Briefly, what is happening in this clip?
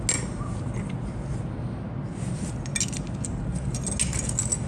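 Grey injection-moulded plastic parts of a Fujimi 1/48 Mirage III C kit handled and pressed together by hand.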